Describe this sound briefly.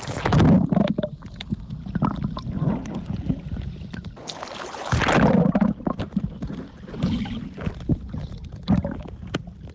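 Water splashing and sloshing in irregular loud surges.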